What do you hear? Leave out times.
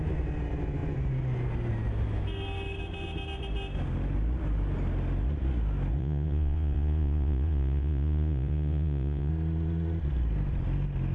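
Yamaha R6 inline-four engine running under the rider.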